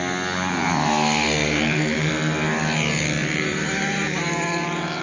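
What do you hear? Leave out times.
Several small supermoto motorcycles riding hard, their engines revving up and down through corners and gear changes.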